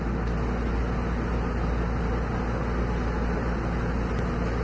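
Steady low hum and rush of air from a running room air conditioner.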